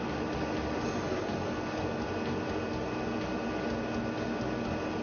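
MACR Italia CNC tube-bending machine running while it bends a steel exhaust tube: a steady mechanical hum with several held whining tones over an uneven low rumble.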